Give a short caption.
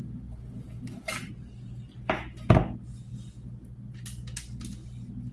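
Kitchen utensils clinking and tapping as cookie dough is spooned and scraped off a metal spoon and spatula onto a parchment-lined baking tray. There are a handful of short sharp knocks.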